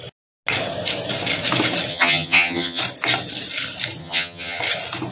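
Wooden spatula stirring coriander seeds, peppercorns and cumin seeds as they dry-roast in an iron kadai, the seeds rattling and the spatula scraping the pan in a run of small irregular clicks. It starts about half a second in, after a short gap.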